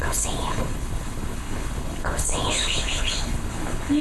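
A person whispering softly in two short stretches, with faint hissy 's' sounds, over steady low background noise.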